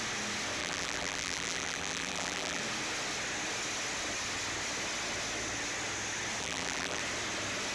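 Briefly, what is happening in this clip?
Elho Rotor Cutter 1500 bale shredder on a tractor's front loader shredding a round bale of silage: a loud, steady, dense noise of the rotor tearing and throwing chopped silage, with the tractor engine running steadily under it.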